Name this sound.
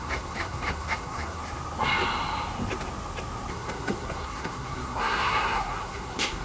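nut tightening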